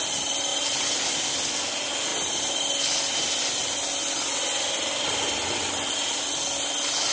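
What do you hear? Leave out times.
Handheld immersion blender running steadily in a galvanized metal bucket of dry homemade laundry soap powder, a motor whine over a gritty churning hiss as essential oil is blended into the powder.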